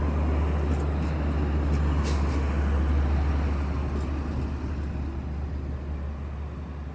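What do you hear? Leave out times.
Irish Rail 2600 Class two-car diesel multiple unit passing slowly, its diesel engines giving a deep, steady drone under the rolling noise.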